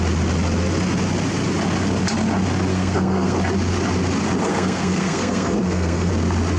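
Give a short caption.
A hydraulic excavator's diesel engine running steadily under digging load.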